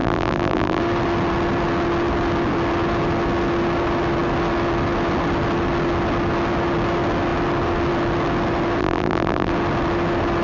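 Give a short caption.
Suzuki Hayabusa's inline-four engine holding steady high revs in sixth gear at very high speed, one constant drone, heard from on the bike with heavy wind rush over it.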